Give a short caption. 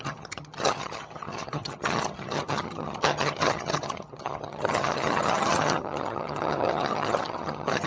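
Rustling, crinkling and scraping of a torn plastic pet-food bag being handled.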